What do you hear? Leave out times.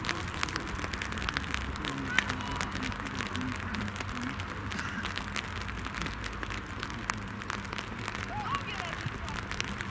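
Outdoor football-pitch ambience: faint, distant voices of players over a steady crackling hiss.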